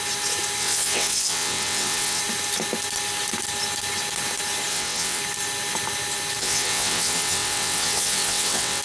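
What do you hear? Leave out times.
Hands and a rolling pin working sugar cookie dough on a floured countertop: scattered light taps and clicks.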